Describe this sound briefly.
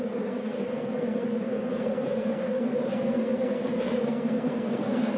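A steady drone with two low held tones over a hiss, fading in and swelling louder throughout.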